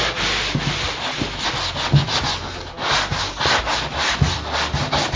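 Hand sanding block rubbed back and forth over dried spackle on drywall, in quick repeated scrubbing strokes.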